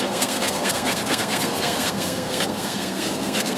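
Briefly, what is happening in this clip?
Cloth rubbing over a translucent plastic screwdriver handle, wiping and buffing it in a run of soft, quick strokes.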